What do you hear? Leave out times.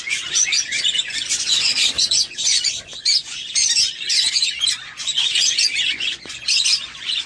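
A flock of caged rosy-faced lovebirds chattering: a constant stream of sharp, high, overlapping chirps.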